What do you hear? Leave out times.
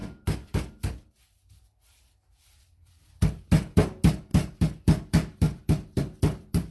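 Rolling pin pounding chicken flat through plastic wrap on a cutting board.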